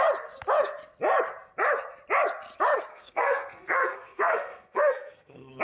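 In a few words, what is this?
dog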